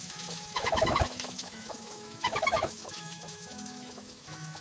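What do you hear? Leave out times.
Chickens clucking in repeated choppy bouts, over faint steady low tones.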